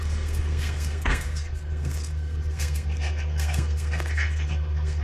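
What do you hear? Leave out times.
A Pomeranian's claws clicking and scratching on a tile floor as it paws and lunges.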